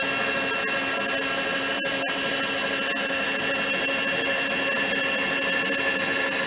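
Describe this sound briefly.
Milling machine table power feed motor running at a steady whine as it drives the table along.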